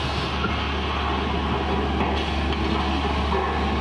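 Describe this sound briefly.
Atlas road-rail wheeled excavator's diesel engine running steadily as the machine travels along narrow-gauge track on its tyres and rail guide wheels.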